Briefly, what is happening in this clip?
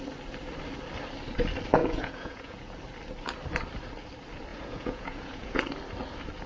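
Electric mountain bike rolling down a trail covered in dry fallen leaves: a steady rustle from the tyres with scattered sharp clicks and knocks as the bike rattles over bumps.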